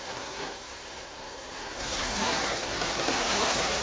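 Sea surf washing in among shoreline boulders, a steady rushing hiss that swells louder about halfway through, with some wind.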